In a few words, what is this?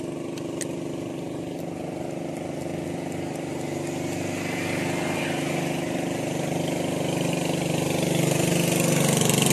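boat engine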